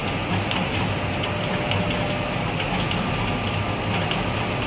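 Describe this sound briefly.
DBZS label finishing machine with hot foil and silkscreen units running steadily: a continuous mechanical hum, with a few faint steady whining tones through it.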